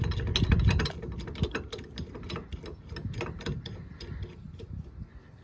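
Bolt of a steel anti-rattle hitch clamp being screwed in by hand against the tow hitch receiver: a run of small metallic clicks and ticks, louder with some handling rumble in the first second, then fainter.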